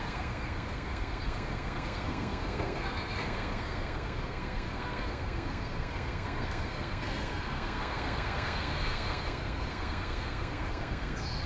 ShuangCheng Park, Taipei City - in the Park
in the Park, Environmental Noise, A group of foreign workers in the park to celebrate the birthday
Sony PCM D50+ Soundman OKM II
Zhongshan District, Taipei City, Taiwan, 27 April 2014